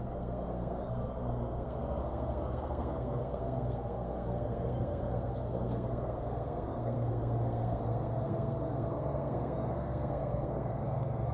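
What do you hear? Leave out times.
Steady low rumbling background noise with a faint hum, from an outdoor nest-camera microphone, with a few faint high chirps scattered through it.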